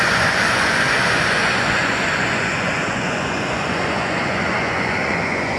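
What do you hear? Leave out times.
Geothermal steam vent hissing loudly and steadily, a dense rushing hiss.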